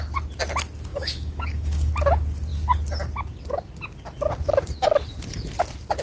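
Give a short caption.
Natal spurfowl pecking at birdseed on a wooden stump feeder: a quiet, irregular scatter of quick taps and scratches.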